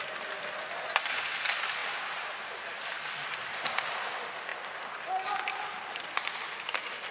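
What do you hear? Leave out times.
Ice hockey play: skate blades scraping the ice, with many sharp clacks of sticks and puck scattered throughout, and brief shouts from players.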